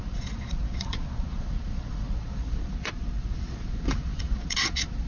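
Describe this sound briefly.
Small metal hand tools clinking and clicking against the steel handbrake lever mechanism and cable-end fitting as they are worked loose.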